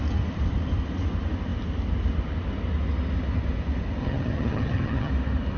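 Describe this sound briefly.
KTX high-speed train passing on the line.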